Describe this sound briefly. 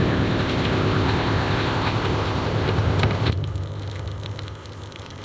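Water splashing and streaming as an SUV tows a boat on its trailer up the ramp out of the water, with a low engine hum underneath.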